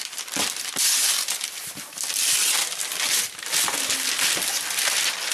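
Wrapping paper being ripped off a cardboard gift box and crumpled, in a series of rips and rustles.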